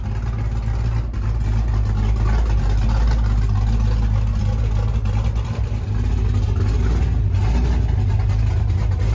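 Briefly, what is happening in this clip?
Freshly built, cammed 6.0 L LS2 V8 of a 2006 Cadillac CTS-V running at a steady idle, with a deep, even exhaust note.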